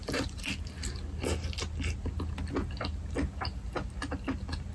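Close-up chewing and biting of lobster meat in butter sauce: a run of irregular short clicks from the mouth and food.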